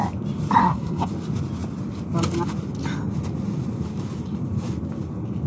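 A dog giving a few short whining cries, the loudest about half a second in, with a few light clicks.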